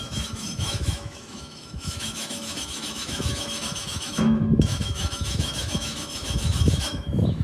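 Hand wire brush scrubbed rapidly back and forth along a fresh 7014 stick weld bead on steel plate, cleaning off the slag. The rasping strokes stop briefly a couple of times, and a few low knocks come near the end.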